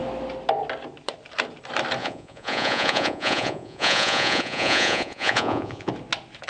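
Power drill spinning a tapered reamer in a rusted steel shock-mount hole, in a few short bursts and then longer runs, opening up the tapered bore to clear the last thin remnant of a broken stud.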